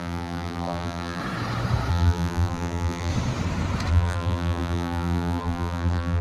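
Road traffic: cars passing close by, a steady low rumble of engines and tyres that swells through the middle. There is a brief low thump near the end.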